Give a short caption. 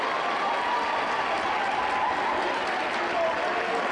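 A large audience applauding steadily, with voices calling out and cheering over the clapping.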